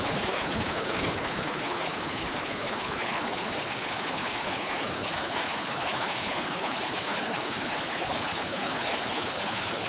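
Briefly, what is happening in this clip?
Steady rush of a waterfall's falling water, stepping abruptly louder or quieter a few times.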